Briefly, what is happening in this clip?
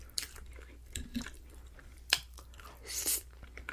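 A person chewing garlic bread and creamy alfredo pasta right at the microphone, with irregular crunches and clicks, a few of them louder.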